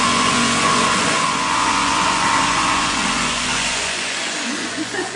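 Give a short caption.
Corded hand-held power tool cutting at the base of a wall, a loud steady high whine over a wide hiss, while first-fix plumbing pipe runs are being made.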